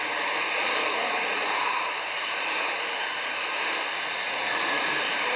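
Electric 1:10 RC touring cars racing on an indoor carpet track: a steady high-pitched whine of their electric motors and drivetrains.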